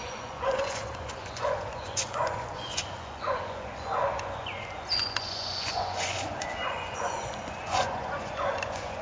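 An animal giving short barking calls over and over, with birds singing high above and a couple of sharp clicks about two and a half seconds in.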